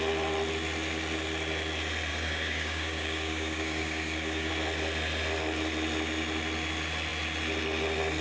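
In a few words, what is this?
polisher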